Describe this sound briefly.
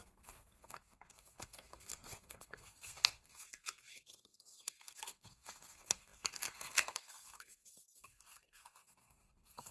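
Sheet of origami paper being folded by hand: irregular rustling and crinkling as folds are pressed and creased.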